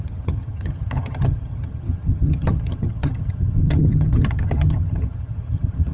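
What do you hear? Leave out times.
Gear, including a corded electric fillet knife, being handled and set down on a hard plastic surface.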